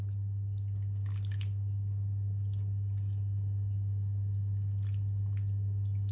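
A spoon stirring and lifting soaked sorrel (hibiscus) in a steel pot, giving a few faint wet squelches and drips, over a steady low hum.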